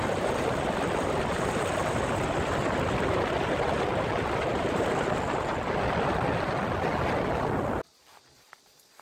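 Loud, steady rush of wind and road noise from a vehicle driving along a road, with no clear engine note; it cuts off suddenly near the end.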